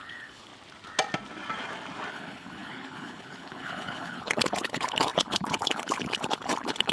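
A large iron cauldron of thick apple jam boiling over a wood fire while it is stirred with a long-handled paddle: one sharp knock about a second in, then from about four and a half seconds a dense run of pops and crackles.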